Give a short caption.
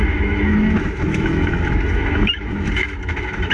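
Mitsubishi Lancer Evolution IV's turbocharged four-cylinder engine, heard from inside the cabin, pulling hard with the revs climbing and dropping again and again through gear changes and corners, over constant road and drivetrain noise with occasional sharp clicks.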